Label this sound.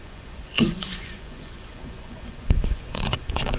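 rifle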